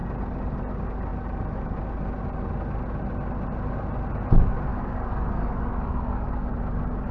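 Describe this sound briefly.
Truck diesel engine idling steadily.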